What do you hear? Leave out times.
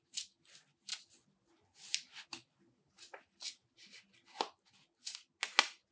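Nike Vapor Grip 3 goalkeeper gloves being handled and pulled on: irregular rustles of latex palm and knit backhand, with the hook-and-loop wrist strap ripping open and pressing shut several times.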